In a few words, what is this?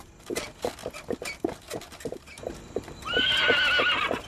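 horse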